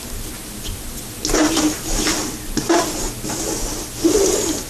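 A sticky lint roller rolled and rubbed across the drill-covered surface of a diamond painting, a faint rasping, with two sharp knocks, about one and a half seconds in and again near three seconds.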